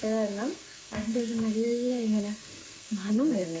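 Sliced onions and ground spices sizzling as they fry in a cast-iron pot, stirred with a wooden spoon, with a couple of sharp knocks of the spoon on the pot. Over it, louder, a voice holds long, gliding sung notes without words.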